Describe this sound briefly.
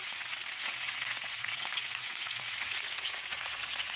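Whole spice-coated fish frying in hot oil in a pan, a steady sizzling hiss with fine pops.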